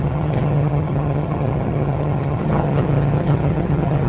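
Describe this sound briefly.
Car interior noise while driving on a snowy road: a steady engine and road rumble.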